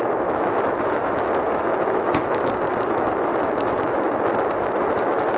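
Steady wind rush over a bicycle-mounted camera's microphone, mixed with tyre noise on tarmac as the road bike rides at speed. Sharp, irregular ticks and rattles come through as the bike runs over the road surface.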